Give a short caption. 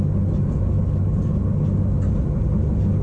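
Rhaetian Railway ABe 8/12 electric train running steadily along the track. It makes a continuous low rumble with a steady hum underneath.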